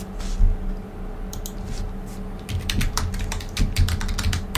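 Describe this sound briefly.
Typing on a computer keyboard in two bursts of keystrokes.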